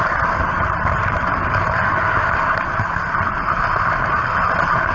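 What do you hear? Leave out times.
Märklin H0 model train running along its track, heard from a camera riding on the train: a steady whir of wheels and motor with frequent small clicks.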